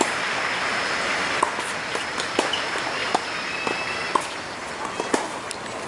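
Tennis balls struck by rackets and bouncing on the court in a practice rally: a sharp pop about once a second.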